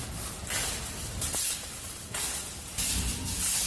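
Wire shopping cart being pushed, with a low rumble of its wheels on the floor and loud, noisy bursts of rattling several times.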